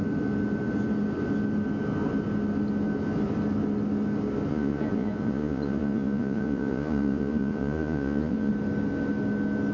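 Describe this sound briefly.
Cabin noise of an Airbus A321-211 rolling on the ground at taxi speed: its jet engines running steadily, with a constant high whine over a low hum and the rumble of the airframe.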